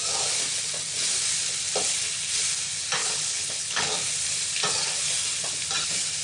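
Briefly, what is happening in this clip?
Vegetables sizzling in a hot pan as they are stir-fried.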